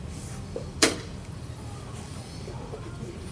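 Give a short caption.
Sharp clicks of blitz chess play.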